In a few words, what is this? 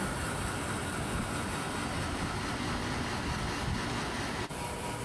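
ambient noise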